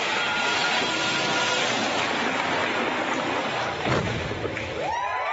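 Playback of a Rube Goldberg machine video's soundtrack through a hall's speakers: a steady rush of noise, a single low thump about four seconds in, then a rising, held pitched tone near the end.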